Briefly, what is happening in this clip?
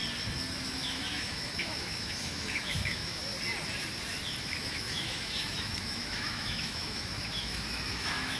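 Insects trilling steadily in the trees, a high, finely pulsing drone, with scattered short chirps over a low outdoor rumble.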